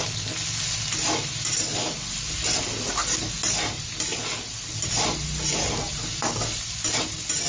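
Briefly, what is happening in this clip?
A spatula scraping and stirring diced potatoes and cauliflower in a kadhai, with frequent short strokes over the steady sizzle of hot oil, as the dry spice powders are fried into the vegetables.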